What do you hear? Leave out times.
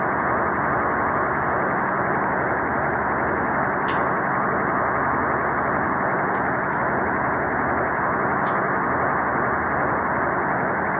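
Steady, muffled static hiss like an untuned radio, unchanging throughout, with a few faint clicks.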